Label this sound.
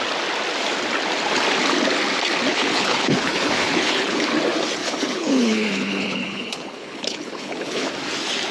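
sea waves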